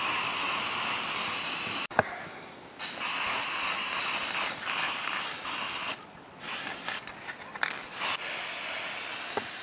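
Aerosol spray paint cans hissing in several long bursts with short breaks between, as paint is sprayed onto metal machine parts. A single sharp click near the end of the first burst.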